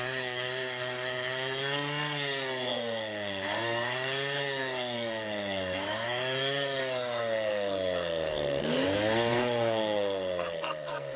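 Small scooter engine running on deodorant aerosol (butane propellant) sprayed straight into its intake manifold, with no carburetor fitted. The engine speed rises and falls in repeated surges about every two seconds, with the strongest, loudest surge near the end before it eases off.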